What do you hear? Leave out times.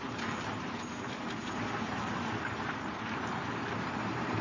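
Wheel loader's engine running low.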